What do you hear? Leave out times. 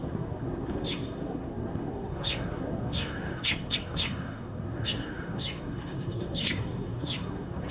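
Eurasian tree sparrow chirping.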